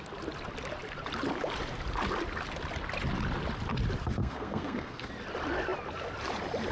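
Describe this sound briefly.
Shallow river water rushing and splashing around a wading angler's legs and the kayak he tows through the current.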